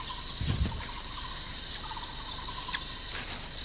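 Forest insect chorus: a steady high-pitched buzzing with short pulsed trills repeating every second or so, and a soft low thump about three-quarters of a second in.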